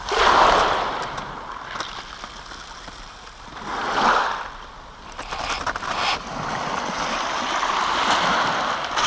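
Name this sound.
waves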